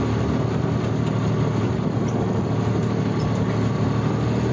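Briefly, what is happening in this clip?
Engine of a moving vehicle running steadily.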